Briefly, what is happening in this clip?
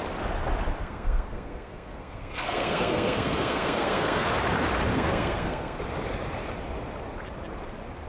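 Small sea waves breaking and washing through shallow water around a wading angler, coming in three swelling surges.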